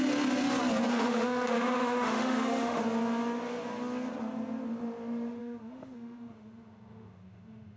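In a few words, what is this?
race car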